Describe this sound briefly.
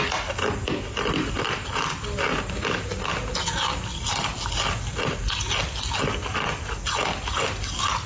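Biting and chewing lumps of frosty white ice.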